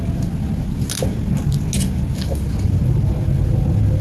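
Solder wire melting on the tip of a 40-watt soldering iron, its flux spitting in a few sharp crackles about one and two seconds in, over a steady low rumble.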